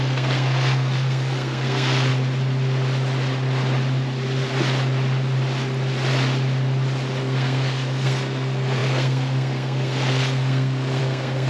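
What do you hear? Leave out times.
Small open boat's motor running steadily at cruising speed, with water rushing along the hull and repeated splashes as the bow slaps through the waves, plus wind buffeting the microphone.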